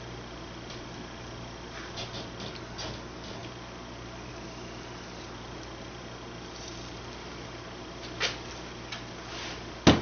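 Steady sizzling hiss of flux and solder on a hot steel barrel as a brush works a soldered tenon joint, with a few faint brush scrapes and one sharp tick about eight seconds in.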